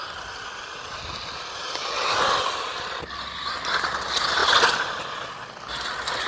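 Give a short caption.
HBX Transit RC crawler's 390 electric motor and two-speed gearbox driving in high range, whining in three surges as the throttle is worked over obstacles, with a gritty crackle in the louder stretches.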